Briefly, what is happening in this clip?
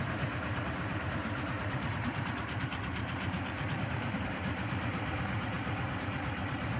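2001 Yamaha OX66 225 HP V6 two-stroke outboard running steadily at idle, its lower unit sitting in a tub of fresh water during a test run of the cooling system.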